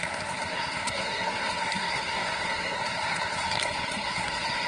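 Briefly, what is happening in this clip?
Motorcycle engine running at a steady cruising speed, heard from a camera mounted on the bike, with a haze of road and wind noise.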